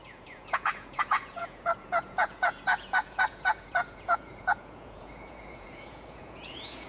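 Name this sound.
turkey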